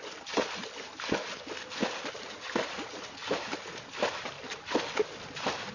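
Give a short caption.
Muddy water being bailed with a plastic bucket.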